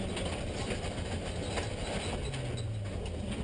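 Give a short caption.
BMW 318is E36 rally car's four-cylinder engine revving hard, its pitch climbing and dropping with the gear changes, heavy with low rumble as heard inside the cabin.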